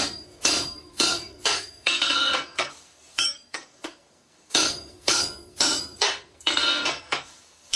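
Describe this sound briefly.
Hand hammer blows on a red-hot steel bar against an anvil, in groups of several quick strikes with short pauses between. Each strike rings with the anvil's clear metallic ring.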